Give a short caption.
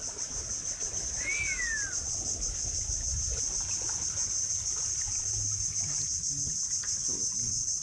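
Steady, shrill chirring of an insect chorus, high-pitched with a fast pulsing texture, over faint clicks and handling noises.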